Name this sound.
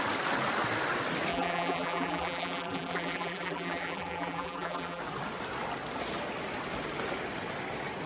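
stream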